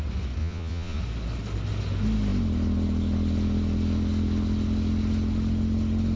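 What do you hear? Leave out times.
A 1942 Autocar M16A1 half-track's White six-cylinder gasoline engine pulling the vehicle along, heard from inside the cab.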